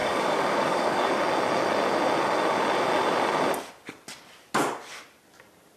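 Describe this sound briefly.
Scattered light clicks and scrapes of a thin steel plate being worked into a slot in a plywood part.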